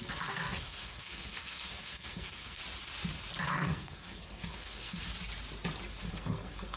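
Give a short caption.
Sheep bleating.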